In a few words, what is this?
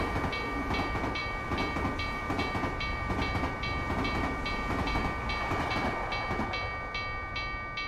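railroad crossing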